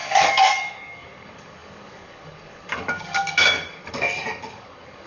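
Pots, pans and dishes being handled and clattering: one loud clatter about half a second in, then a run of clinks with short ringing between two and a half and four and a half seconds in.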